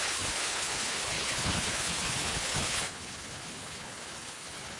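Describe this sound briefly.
Steady hiss of wind and waves breaking on the breakwater rocks.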